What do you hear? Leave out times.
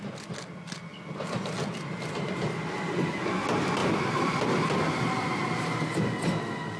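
Siemens Vectron class 192 electric locomotive approaching and passing close, growing steadily louder.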